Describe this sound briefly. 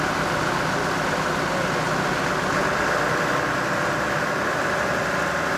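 Fire engines running steadily, a constant mechanical drone with hiss.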